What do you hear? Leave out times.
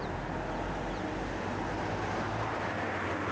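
Outdoor ambience.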